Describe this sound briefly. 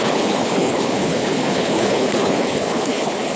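Sea surf washing onto a sandy beach.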